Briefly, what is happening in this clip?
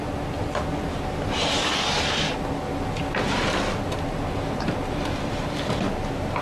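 Handling noises while oil paints are picked up and mixed.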